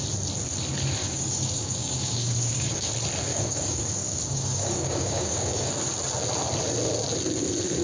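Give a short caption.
A jet of water spraying and splashing onto a soapy rug and the tile floor around it, rinsing out the foam.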